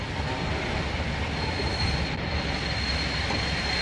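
Train running with a steady low rumble; about one and a half seconds in, a thin high squeal sets in and holds, the brakes as the train is slowed for a red signal.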